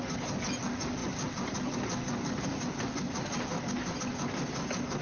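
Baldwin 2-10-0 decapod steam locomotive No. 90 running, heard from its front deck: a steady heavy rumble with a quick, even ticking pulse about four to five times a second.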